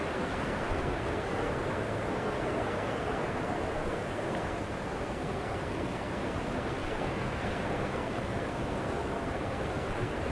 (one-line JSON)
{"title": "neoscenes: wind in the pines", "date": "2011-12-18 18:00:00", "latitude": "40.04", "longitude": "-105.38", "altitude": "2150", "timezone": "America/Denver"}